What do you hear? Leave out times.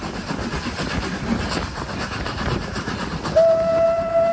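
Train running on the rails behind Lancashire & Yorkshire Railway Class 25 steam locomotive 52044.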